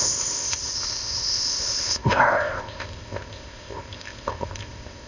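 Insects buzz steadily at a high pitch and cut off about two seconds in. A brief loud noise comes right then, followed by scattered soft clicks and smacks of chewing.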